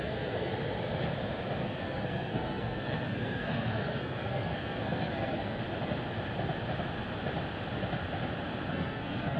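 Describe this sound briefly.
Class 143 electric locomotive and a long container freight train rolling across a concrete viaduct.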